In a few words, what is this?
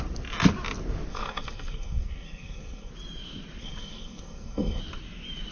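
fishing tackle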